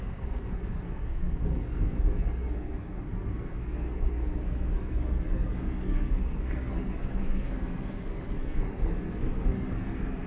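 A car driving along a road at steady speed: engine and tyre noise in a steady low rumble.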